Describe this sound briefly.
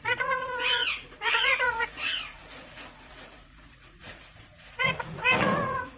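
Green parakeet calling: a run of short, pitched calls that bend up and down, four in quick succession.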